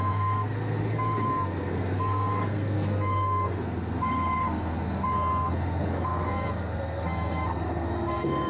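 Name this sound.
bulldozer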